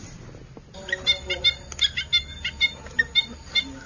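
Bird calls: a run of short, high chirps repeating several times a second, starting about a second in.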